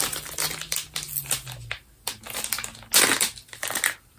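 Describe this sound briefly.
Clear plastic bag of wax melts crinkling and rustling as it is handled and opened.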